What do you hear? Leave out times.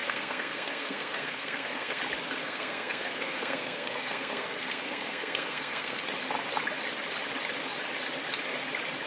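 Shallow stream trickling steadily over rocks.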